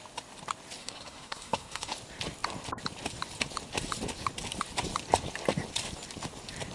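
Hoofbeats of a ridden horse on a dirt forest track, sparse and light at first, then coming faster and louder from about two seconds in as the horse picks up pace.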